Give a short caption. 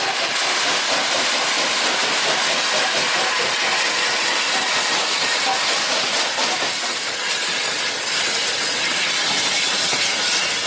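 A Hunslet 0-6-0 saddle tank steam locomotive approaches with its coaches, giving a regular beat of exhaust chuffs over hissing steam.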